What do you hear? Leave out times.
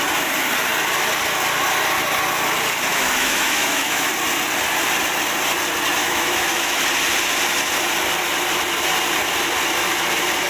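A 6.5 hp petrol engine running steadily, driving a forage chopper whose roller-fed six-blade cutter is chopping dry corn stalks as they are fed in.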